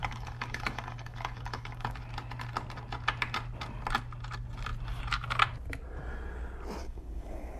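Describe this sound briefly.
Ratchet wrench clicking in irregular runs as the battery hold-down bolt is backed out.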